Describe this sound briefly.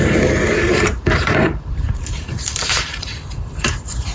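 Scissors cutting around a magazine image, irregular snips of paper with paper rustling as the page is turned and handled, and two sharp clicks along the way.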